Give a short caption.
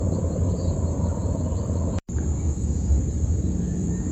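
Outdoor ambience: a ragged low wind rumble on the microphone with a faint, steady high insect buzz.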